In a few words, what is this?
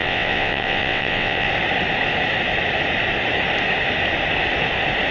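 hiss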